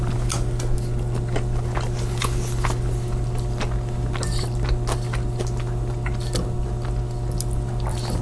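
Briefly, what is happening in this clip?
Close-up mouth sounds of a person chewing soft food, bacon cheeseburger rice and spaghetti, with scattered light clicks and scrapes of a fork against plates. A steady low hum runs underneath.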